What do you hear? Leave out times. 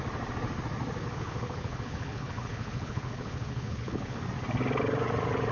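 Yamaha Grizzly ATV engine idling with a steady low hum.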